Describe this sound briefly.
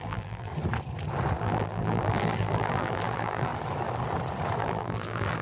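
Bicycle riding along a paved path: steady wind rush and tyre rolling noise that swells and eases.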